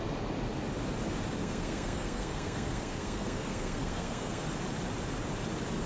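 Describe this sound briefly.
River rapids: whitewater rushing over and around boulders, a steady loud rush of water close to the microphone.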